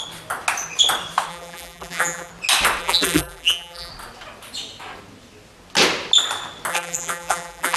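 Table tennis rally: the ball clicking off the bats and the table in quick succession, many of the hits with a short high ping. The hits pause for about a second just past halfway, then start again.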